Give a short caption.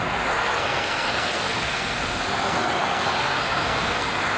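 Cars and SUVs driving through deep standing water on a flooded road, their tyres throwing up heavy spray: a loud rushing hiss that swells as each vehicle passes.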